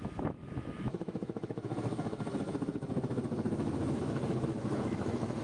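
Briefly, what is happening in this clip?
A firefighting helicopter's rotors give a fast, steady chop as it hovers overhead.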